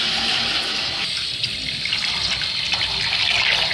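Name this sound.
pouring water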